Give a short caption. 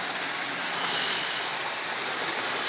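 Model railway trains running on a layout: a steady whir and rattle of small motors and wheels on track.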